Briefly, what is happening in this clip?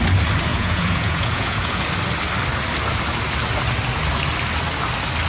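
Garden fountain splashing steadily into its pool.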